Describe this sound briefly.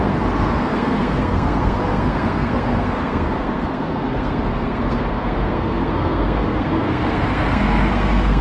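Road traffic noise.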